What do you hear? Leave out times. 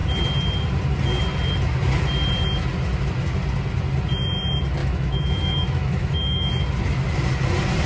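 Polaris two-stroke snowmobile engine running steadily while the sled is backed out.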